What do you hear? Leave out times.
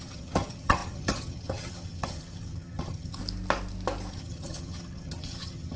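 Wooden spatula stirring and scraping a thick onion-tomato masala paste in a pan, with a faint sizzle from the butter underneath; soft irregular scrapes and taps at uneven intervals.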